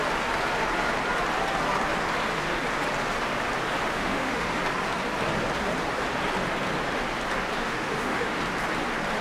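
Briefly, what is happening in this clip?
Concert-hall audience applauding steadily.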